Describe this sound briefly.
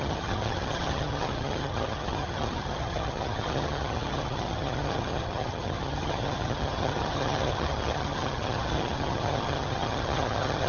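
Car being driven at a steady pace: continuous low rumble of road and engine with a hiss of tyres and wind, no sudden sounds.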